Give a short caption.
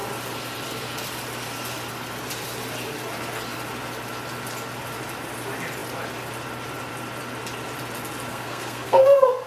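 Burger patties and onion slices frying in a pan: a steady sizzle over a low hum.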